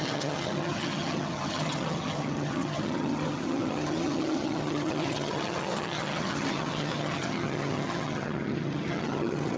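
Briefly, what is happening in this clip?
Racing engines of super trucks on track in practice, running continuously at full volume.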